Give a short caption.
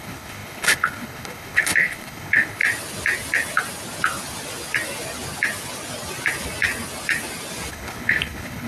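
Typing.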